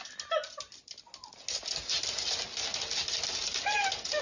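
Rapid clicking and scrabbling of a small dog's claws on a hardwood floor as it pulls against a cat gripping its coat, heavier from about two seconds in. A few short, high animal whines are heard over it.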